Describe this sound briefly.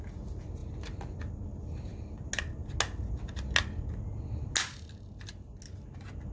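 Plastic snap-fit clips of a DJI Spark remote controller's shell clicking and snapping as the casing is pried apart with a metal pick. There are many sharp snaps with quieter ticks between.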